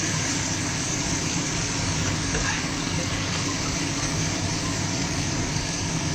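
Onion, tomato and ginger-garlic paste masala frying in ghee in a pan, a steady sizzle as the base is browned (bhuna). There is a light knock about two and a half seconds in.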